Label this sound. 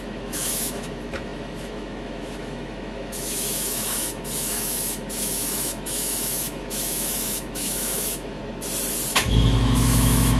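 airbrush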